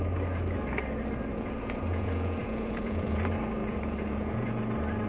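Steady low drone of a car's engine and tyres heard from inside the cabin while driving on a wet road, with a steady hum and a few faint light ticks.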